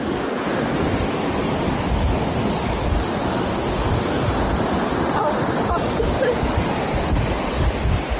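Ocean surf washing steadily onto the shore, with gusts of wind buffeting the microphone.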